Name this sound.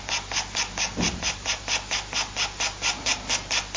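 pastel pencil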